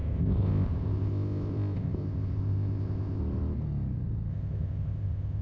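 Harley-Davidson V-twin motorcycle with an aftermarket exhaust accelerating, its pitch climbing twice with a gear change between, then running steadily after about four seconds.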